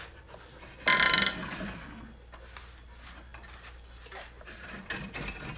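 Hinged wooden axe rack being swung out from the wall, with a short, loud rattle about a second in, then faint knocks and clicks of the rack and axes being handled.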